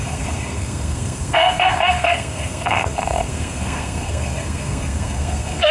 青蛙ㄚ 婆的家, Puli Township - Frog chirping
Frog calls, Small ecological pool
Zoom H2n MS+XY
Puli Township, 桃米巷11-3號, 3 September 2015